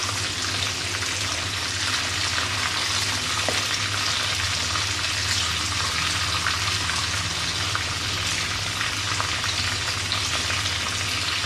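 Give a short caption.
Battered prawns deep-frying in hot oil in a wok: a steady sizzle with a low hum underneath. The prawns are about four minutes into frying and close to done.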